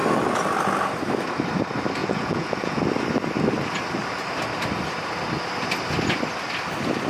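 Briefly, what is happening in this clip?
Tata 2518 tipper truck's diesel engine running as the truck drives over a dirt track.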